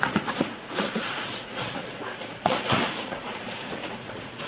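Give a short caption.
Cardboard box and packing handled while a laser printer is pulled out of it: irregular rustling and scraping with scattered knocks.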